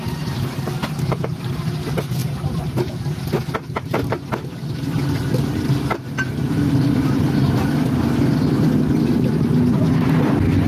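A knife knocking on a wooden chopping board while cutting up an eel, a run of short sharp knocks in the middle. Under it a motor engine runs steadily, getting louder from about six and a half seconds in and becoming the loudest sound.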